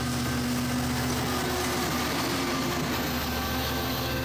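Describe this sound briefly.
AMT Bombardier bilevel commuter coaches passing fast over a level crossing, wheels clattering on the rails.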